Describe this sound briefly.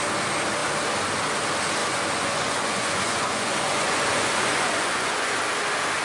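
Steady rushing roar of Niagara's Horseshoe Falls, with the tour boat's engine humming a constant tone underneath.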